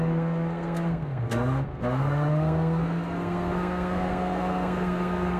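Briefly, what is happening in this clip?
Front-wheel-drive ice-racing car's engine at full effort. The revs are held high and steady for stretches.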